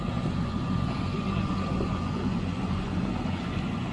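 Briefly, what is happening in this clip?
JCB 4DX backhoe loader's diesel engine running steadily as the machine works.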